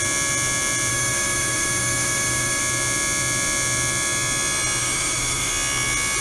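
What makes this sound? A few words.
ultrasonic transducer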